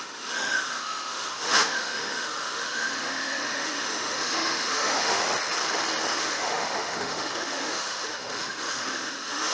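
Enduro dirt bike engine running under load, its pitch rising and falling with the throttle as it is ridden over rough trail. There is a sharp knock about one and a half seconds in.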